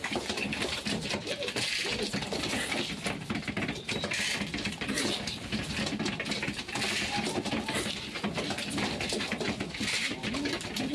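A crowd of young racing pigeons scrambling together with their wings flapping and beating against one another, a dense, unbroken flurry of wing claps and rustling as they jostle at a grain feeder.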